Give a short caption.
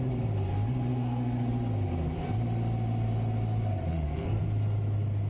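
BMW E36 M3's straight-six engine heard from inside the cabin, running loud at steady revs.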